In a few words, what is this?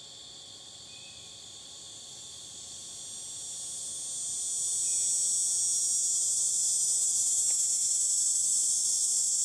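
insect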